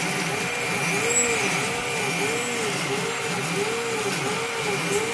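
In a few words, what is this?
3D printer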